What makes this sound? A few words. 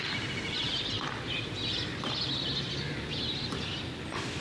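crow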